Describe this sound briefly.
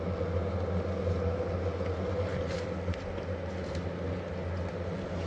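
Steady buzzing of a mass of disturbed hornets around their opened ground nest, with a few faint clicks.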